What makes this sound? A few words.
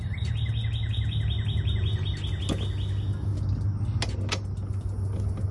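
ratchet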